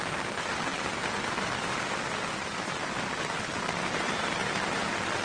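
Heavy rain falling steadily on the river and its surroundings, an even, dense hiss.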